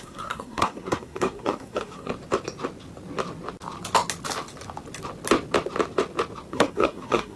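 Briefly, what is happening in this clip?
Close-up crunching of a person biting and chewing a hard lump of Oktavia chalk.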